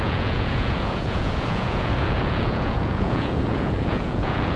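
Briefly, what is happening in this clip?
Wind rushing over a skier's camera microphone at speed, mixed with skis running over snow.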